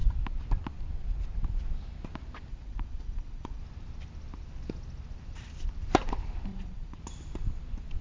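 Tennis ball bounced lightly a few times, then one sharp crack of a racket hitting the ball on a serve about five and a half seconds in, over a steady low rumble.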